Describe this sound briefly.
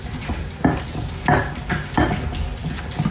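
A wooden pestle pounding and mashing boiled cauliflower in a glass bowl.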